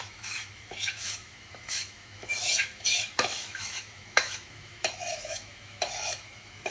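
Steel spoon scraping thick batter out of a stainless steel pot: repeated short scrapes of metal on metal, with a couple of sharp clinks about three and four seconds in.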